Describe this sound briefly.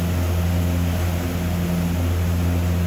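Sightseeing boat's engine running steadily, a low drone with a few steady hum tones over it, along with an even hiss of water and wind.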